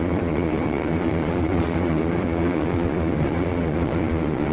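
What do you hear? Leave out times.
Steady drone of stone-factory machinery running, an even rumbling noise with a faint high tone held above it.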